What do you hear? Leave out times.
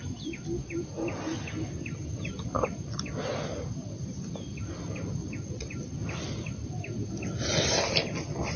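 Rural morning ambience: a steady high-pitched insect drone with many scattered short bird chirps and a few louder calls over a low background rumble.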